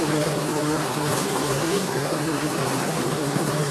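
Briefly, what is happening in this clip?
Many honeybees buzzing at a busy hive entrance: a steady, dense hum of wings.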